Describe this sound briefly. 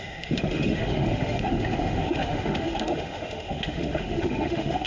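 Scuba diver's regulator breathing heard underwater.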